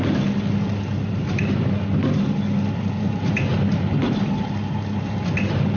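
Vertical form-fill-seal pouch packing machine running over a steady hum. It cycles about once every two seconds, each cycle bringing a clack and a short high chirp as a snack pouch is sealed and cut.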